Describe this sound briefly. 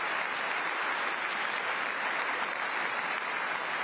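Audience applauding.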